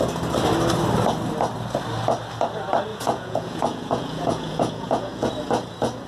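Heavy meat cleaver chopping raw meat into mince on a wooden log chopping block: a steady run of sharp chops, about three a second.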